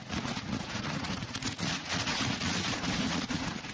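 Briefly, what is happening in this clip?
Stream water rushing and splashing over rocks, mixed with rumbling wind and handling noise on the camera's microphone, with a few sharp knocks.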